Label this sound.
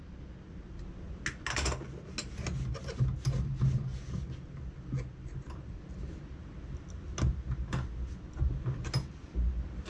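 metal clinks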